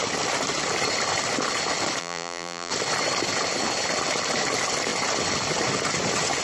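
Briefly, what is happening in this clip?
Steady bubbling, rushing water noise with no breaks.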